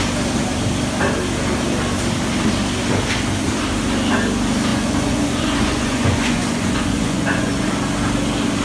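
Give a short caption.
Kiefel KMD 78 roll-fed thermoforming machine running: a steady hum and hiss with frequent short clicks and knocks from its moving stations.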